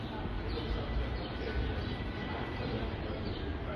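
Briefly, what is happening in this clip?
Busy city-centre ambience: a steady haze of crowd chatter, with small birds chirping over it in repeated short, falling chirps.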